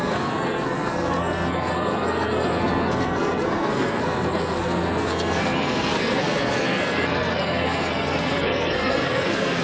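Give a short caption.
John Deere D110 riding lawn mower running steadily as it mows, its engine drone steady throughout.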